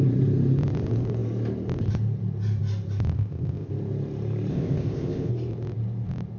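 Thunder rumbling, loudest at the start and slowly dying away over several seconds.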